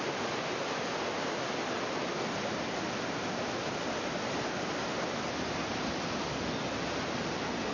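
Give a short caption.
Steady rush of a waterfall and whitewater mountain torrent pouring over rock in a narrow gorge.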